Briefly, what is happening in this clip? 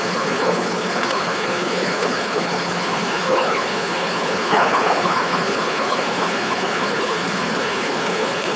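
Steady outdoor background noise with scattered faint clicks.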